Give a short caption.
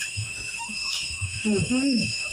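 Crickets chirping steadily in a continuous high trill at several pitches.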